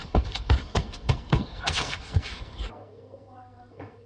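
Quick footsteps on stone paving, about four steps a second, stopping about three seconds in.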